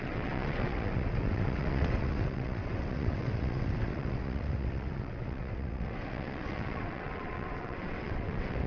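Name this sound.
wind noise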